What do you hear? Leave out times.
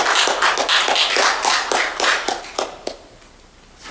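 A small group applauding.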